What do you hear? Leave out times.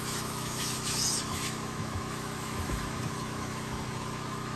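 An engine running steadily.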